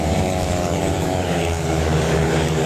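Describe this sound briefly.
Several 500 cc single-cylinder speedway motorcycles racing through a bend at full throttle.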